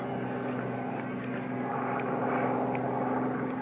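Distant engine droning steadily, a low hum of several even tones that swells slightly in the middle, with a few faint clicks.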